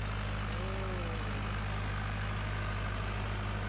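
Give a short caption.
Tractor engine running steadily while ploughing a flooded rice field, its low, even note holding constant throughout.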